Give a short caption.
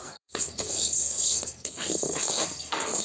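Steel spoon scraping and stirring dry raw rice grains in a kadhai as the rice is dry-roasted, with chickens clucking and calling throughout.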